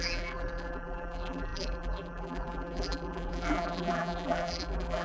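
Short, high, falling animal calls repeating about every two-thirds of a second, joined in the second half by lower short calls, over a steady low hum.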